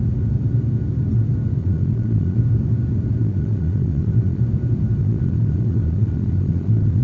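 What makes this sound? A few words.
turboprop airliner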